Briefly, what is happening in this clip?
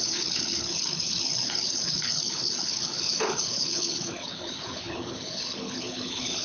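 Tap water running into a stainless steel sink as a bottle is rinsed under the stream.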